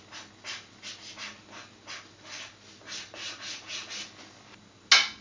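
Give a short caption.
Pen scratching on a paper notepad in many short strokes, crossing out a word and writing a new one.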